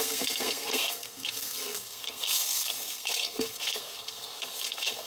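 Sewer inspection camera pushed through a drain trap: irregular clicks and knocks of the camera head and push cable against the pipe, the loudest cluster about three seconds in. A steady low hum runs underneath.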